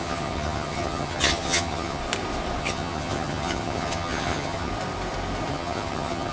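Green painter's tape pulled off its roll in two short rips about one and a half seconds in, followed by a few fainter ticks and crackles as it is handled and laid along a board edge, over a steady low hum.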